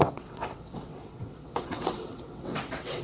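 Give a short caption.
Handling noise: a few light knocks, clicks and rustles as the phone is gripped and set in place.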